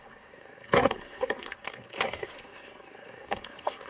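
Twigs and snow-laden branches snapping and brushing against the ride as it pushes along a narrow overgrown trail. The cracks come irregularly, several in a few seconds, over a faint steady hum.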